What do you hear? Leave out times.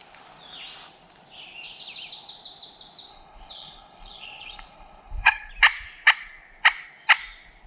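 Hand-worked friction turkey call (pot-type, played with a wooden striker) yelping like a hen. There are four runs of six to eight yelps, and the last is a faster, louder run of about a dozen.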